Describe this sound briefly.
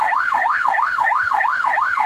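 Australian police car siren on its yelp setting: a fast, steady, continuous up-and-down wail that repeats evenly without a break.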